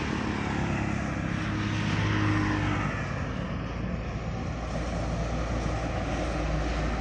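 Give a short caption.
A large cargo truck's diesel engine and tyres pass close by on the road, with a motorcycle going by at the same time.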